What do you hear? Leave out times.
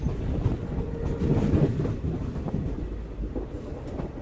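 Wheels of a moving passenger train rumbling and clacking over the track, heard close up from an open coach doorway.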